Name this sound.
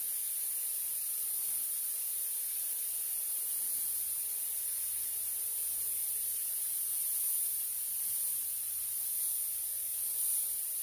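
spray gun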